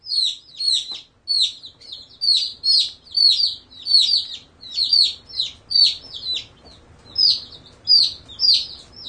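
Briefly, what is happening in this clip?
A group of Black Australorp chicks peeping continuously.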